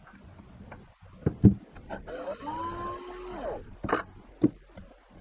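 Cordless drill-driver working a screw on a washing machine motor: its motor whine rises, holds for about a second and a half a little past midway, and winds down. Sharp knocks from metal parts being handled come just before and after the run, the loudest a little under one and a half seconds in.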